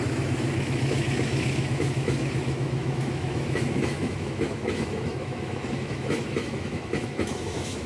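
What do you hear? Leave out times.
Passenger train carriages rolling past.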